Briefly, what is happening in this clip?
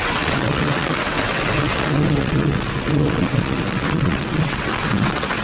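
Steady heavy rain falling on a paved road and the surroundings.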